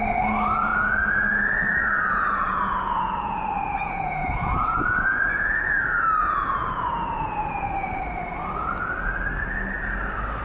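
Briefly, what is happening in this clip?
Volvo FL fire engine responding to a call.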